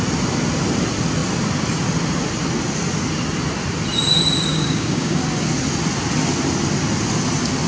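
Steady low outdoor background rumble, with a brief high chirp about four seconds in.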